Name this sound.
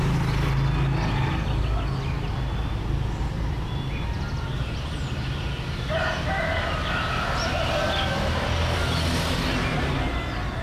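rooster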